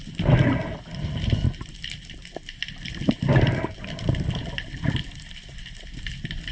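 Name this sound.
water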